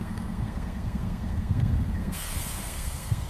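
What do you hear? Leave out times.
Diesel freight locomotives running with a low, steady rumble.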